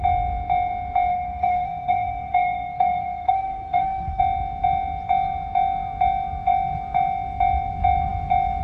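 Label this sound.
level crossing bell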